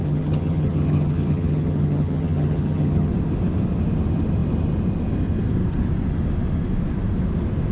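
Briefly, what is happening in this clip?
Steady cabin drone of a Boeing 787 airliner in cruise flight, the engine and airflow noise heard from a window seat.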